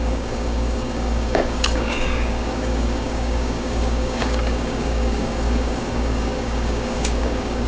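Steady low mechanical hum, with a few short light clicks and taps: a cluster about two seconds in, one mid-way and one near the end.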